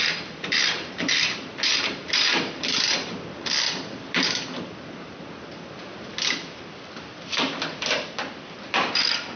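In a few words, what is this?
ratchet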